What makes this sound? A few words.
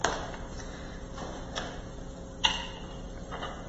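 measuring cup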